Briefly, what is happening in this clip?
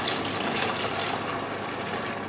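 A stream of water pouring into a pot of frying red lentils and vegetables.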